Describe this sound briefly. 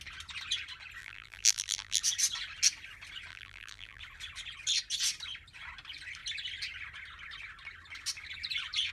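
A flock of budgerigars chattering and warbling without pause.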